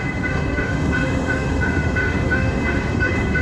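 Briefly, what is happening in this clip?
Diesel commuter-train locomotive running steadily: a low rumble with a steady high-pitched whine of several tones over it.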